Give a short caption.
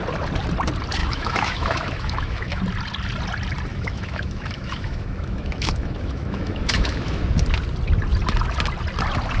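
Seawater sloshing and trickling among the shoreline rocks over a steady low rumble, with a few sharp clicks.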